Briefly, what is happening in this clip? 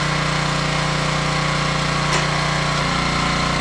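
Small gas engine of a 27-ton hydraulic log splitter running steadily.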